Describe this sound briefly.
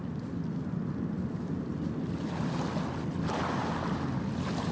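Harbour water sloshing and wind buffeting the microphone over a steady low rumble of ship engines.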